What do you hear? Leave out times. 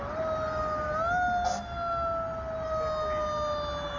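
Fire apparatus siren approaching.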